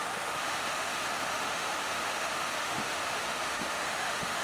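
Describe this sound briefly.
5-ton air conditioning condensing unit running, its condenser fan making a steady rush of air.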